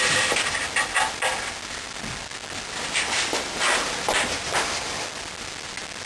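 Light knocks and clatter of wooden pieces being set down and shifted by hand on a pegboard-and-plywood box: a handful of sharp taps about half a second in, then another short group about three and a half to four and a half seconds in.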